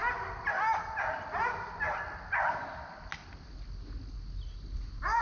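Deer hounds baying: a run of short barks, each rising and falling in pitch, stops about two and a half seconds in and starts again near the end. A sharp click comes near the start and another in the quiet middle.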